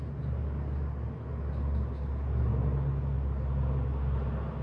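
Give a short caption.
Steady low rumble, like an engine or machine running in the background, with a faint hiss above it.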